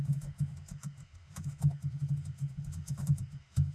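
Typing on a computer keyboard: a quick, irregular run of key clicks.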